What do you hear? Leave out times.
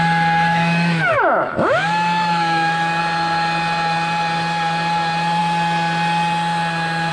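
Small handheld power sander running with a steady whine as its pad works the aluminium engine side cover.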